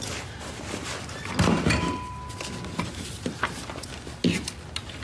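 Handling knocks as a metal Clarke floor edger is tipped over onto a wood floor: a few sharp clunks, the loudest about one and a half seconds in and another a little before the end, with a short thin tone just after the first.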